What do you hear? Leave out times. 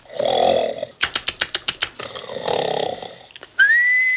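A man snoring loudly in bed, some snores breaking into a rapid rattling flutter.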